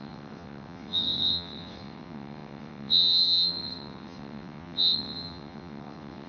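A whistle blown in three short blasts, one high steady note each, the middle blast the longest, over a steady low background rumble.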